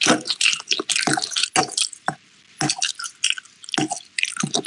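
A person chewing pasta close to a voice-chat microphone: a quick, irregular run of mouth smacks and clicks.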